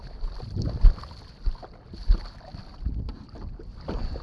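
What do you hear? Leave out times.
Shallow water splashing and sloshing around a windsurf board, with irregular knocks and bumps as the board and rig are handled, and wind buffeting the microphone. A thin steady high whine runs underneath.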